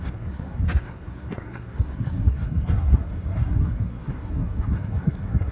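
Footsteps crunching on loose gravel, a series of irregular short crunches, over a low rumble on the microphone.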